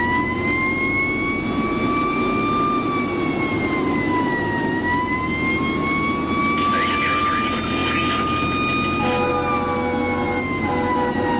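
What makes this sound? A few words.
siren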